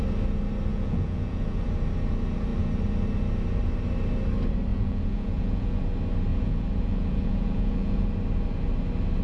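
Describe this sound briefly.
Volvo EC220 excavator's diesel engine and hydraulics running steadily, heard from inside the cab as the machine swings a suspended pipe.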